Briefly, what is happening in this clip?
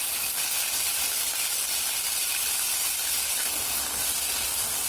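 Fish, mutton snapper, frying in hot oil in a black pot, a steady sizzle.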